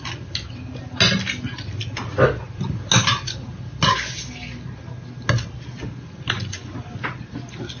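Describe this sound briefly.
Someone eating a seafood meal with their hands: chewing and mouth sounds mixed with irregular small clicks and clinks of dishes and shells.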